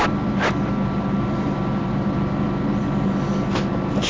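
Radio receiver static: a steady hiss with a low hum, cut by a short loud burst at the start and two brief clicks.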